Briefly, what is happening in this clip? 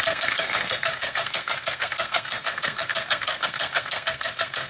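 Homemade Stirling engine with a syringe water pump running.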